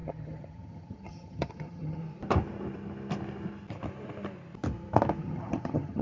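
Clear hard-plastic storage boxes being handled and set down on a table: a string of short knocks, clicks and rattles, with a cluster of louder knocks past the middle, over a steady low hum.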